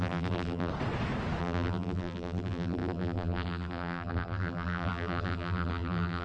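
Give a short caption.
Wind rushing over the microphone of a camera mounted on a moving motorcycle, with the motorcycle's engine running underneath.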